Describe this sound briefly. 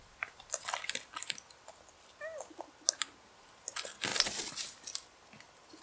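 Sulphur-crested cockatoos cracking and crunching seed in their beaks: an irregular run of sharp cracks and crunches.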